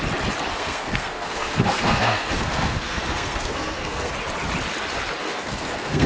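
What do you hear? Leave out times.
Sea waves washing against the shore rocks, with wind rumbling on the microphone.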